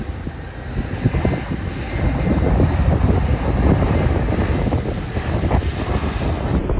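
Jet engine noise from a Boeing 787-10 airliner rolling along the runway, a loud, even rush that grows louder about half a second in and stays high.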